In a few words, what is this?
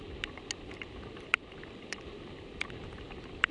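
rain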